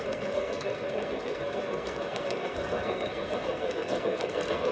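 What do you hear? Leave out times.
Lionel O-scale model train running on three-rail track.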